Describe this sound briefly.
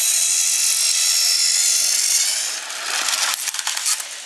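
Small battery motors of motorised Trackmaster toy trains whirring, with gears and plastic wheels rattling along plastic track.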